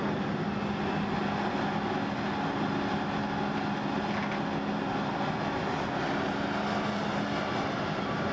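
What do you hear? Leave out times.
Volvo EC950F crawler excavator working, its large diesel engine running steadily under load with a constant low drone as the boom and bucket dig into soil.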